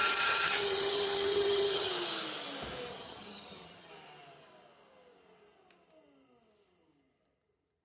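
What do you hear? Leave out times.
Rotary hammer drill boring into a tiled concrete wall in hammer mode.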